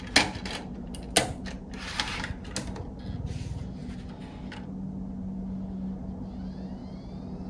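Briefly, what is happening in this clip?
External USB DVD drive.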